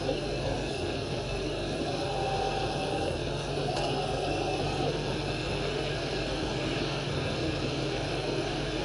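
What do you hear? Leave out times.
Machining-centre spindle rigid-tapping a row of holes with a tap in a rigid holder, its speed synchronised with the feed. A steady machine hum and hiss runs throughout.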